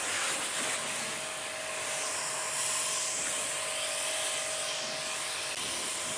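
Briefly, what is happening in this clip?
A Ballorex CW130 2300-watt electric pressure washer running under load, its motor giving a steady whine while its high-pressure jet of water hisses and spatters against the car's glass and body panels.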